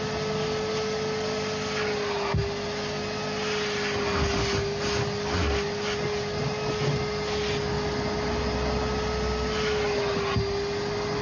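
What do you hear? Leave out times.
Wet vac (carpet extractor) running steadily, sucking the washed car carpet until it comes up clean. Its motor tone dips briefly a couple of times.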